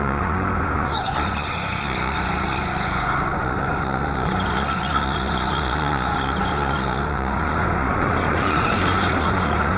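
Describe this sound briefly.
Go-kart motor heard onboard while lapping, its pitch rising and falling again and again through the corners.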